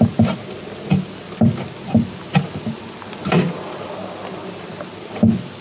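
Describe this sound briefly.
About a dozen soft, low knocks and bumps from handling, unevenly spaced.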